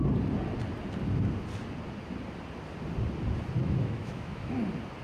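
Low rumbling noise that swells and fades a few times over a steady hiss.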